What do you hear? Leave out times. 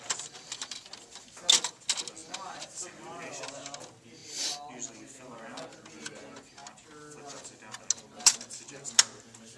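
Plastic printer cover panel being pressed and clicked back into place, with several sharp plastic clicks and knocks.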